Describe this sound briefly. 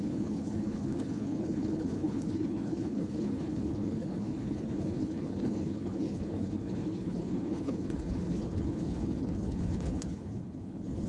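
Airbus A320-200 landing, heard inside the cabin beside the engine: a steady roar of engine and airflow.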